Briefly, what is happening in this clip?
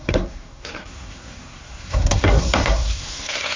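Handful of knocks.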